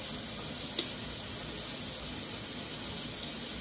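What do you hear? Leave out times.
Kitchen faucet running steadily into a stainless steel sink while a crappie fillet is rinsed under it, with a couple of small clicks.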